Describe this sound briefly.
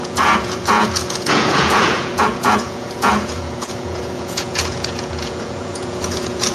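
Steady hum of an automatic roll-fed bottle-labelling machine.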